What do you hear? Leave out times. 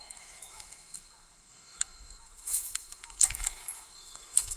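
Handling noise: a few sharp clicks.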